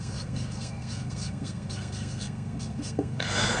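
Marker pen writing on a whiteboard, a quick run of short strokes, over a steady low hum. A short hiss comes near the end, after the writing stops.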